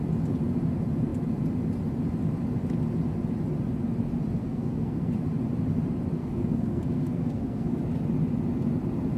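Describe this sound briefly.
Steady cabin noise of an Airbus A380 in flight on descent: a low, even rumble of airflow and jet engines, heard from inside the passenger cabin, with a faint steady whine above it.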